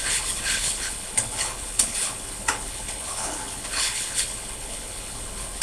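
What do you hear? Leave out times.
Marinated chicken pakora pieces sizzling in oil in a wok, stirred with a metal slotted spatula that scrapes and taps against the pan in frequent sharp clicks over a steady frying hiss.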